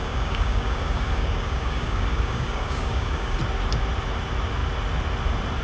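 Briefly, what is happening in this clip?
Low, steady hiss with a few faint, scattered clicks.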